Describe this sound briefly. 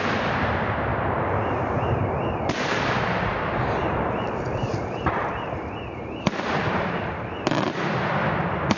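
Daytime fireworks display: aerial shells bursting overhead with sharp bangs.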